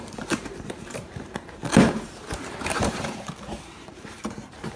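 Cardboard mailing box being opened by hand: flaps pulled apart with scraping, rustling cardboard and a sharp snap about two seconds in.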